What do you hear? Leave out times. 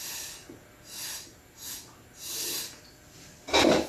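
A person blowing short puffs of breath at wet acrylic pouring paint to spread it across the canvas.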